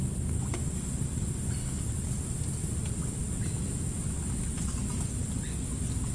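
Steady, high-pitched insect drone, with a few faint short calls scattered through it over a low, even background rumble.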